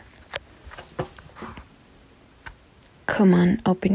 Speech > Solo speech
Female voice poem
A poem i wrote
speech, english, vocal, poem, woman, voice, female